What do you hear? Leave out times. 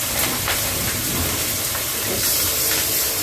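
Chopped onions sizzling steadily in olive oil in a frying pan.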